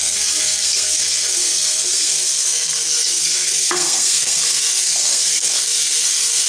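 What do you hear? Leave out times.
Chopped onions hitting hot oil in a kadai.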